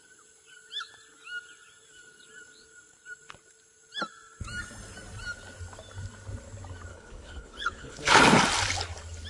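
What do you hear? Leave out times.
Rainforest wildlife chorus: many short, quick chirping calls over a steady high drone.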